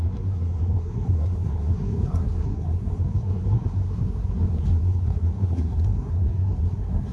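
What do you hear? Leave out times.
Road and tyre noise inside a moving car's cabin: a steady low rumble.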